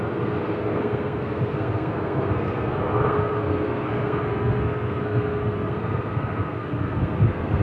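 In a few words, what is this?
jet engine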